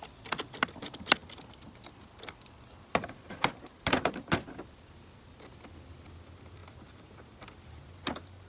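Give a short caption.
Scattered light metallic clicks and clinks of small hand tools being handled, coming in a few short clusters.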